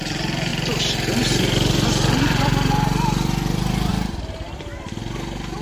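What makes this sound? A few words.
vehicle engine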